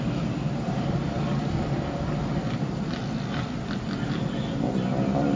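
Street-racing motorcycles with loud aftermarket exhausts running in a continuous engine drone. Near the end one engine revs up, rising in pitch.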